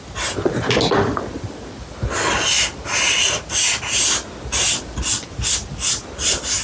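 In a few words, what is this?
marker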